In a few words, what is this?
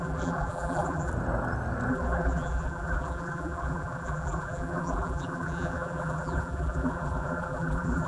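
parakeet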